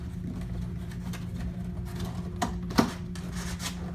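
Corrugated cardboard being handled as a shelf is fitted into a cardboard display, with a few sharp taps and clicks as tabs are pushed into slots, the loudest about three seconds in.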